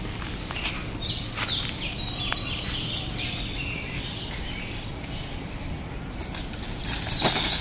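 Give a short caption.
Small birds chirping: many short, high calls scattered throughout, over a steady low background noise.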